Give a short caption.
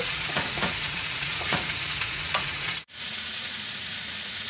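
Cauliflower, carrots and red bell pepper sizzling in a frying pan while stirred with a wooden spatula, with repeated knocks and scrapes of the spatula on the pan.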